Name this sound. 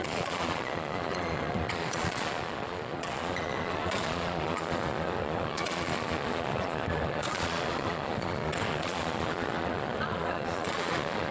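badminton racket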